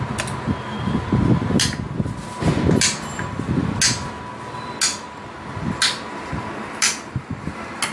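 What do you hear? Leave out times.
Graviner OMD Mk5 oil mist detector running on a bench.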